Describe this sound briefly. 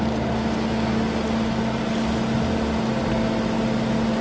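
Steady low machine hum with one constant droning tone throughout.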